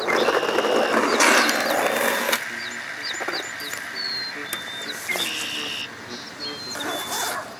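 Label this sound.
skateboard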